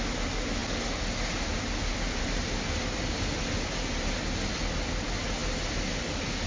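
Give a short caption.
Wind buffeting the microphone over the rushing wash of a ferry's wake and the steady hum of its engines, heard from the open stern deck.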